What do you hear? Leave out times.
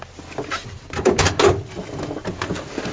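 Fire engine cab door opening and someone climbing down out of the cab: a run of knocks and clatter.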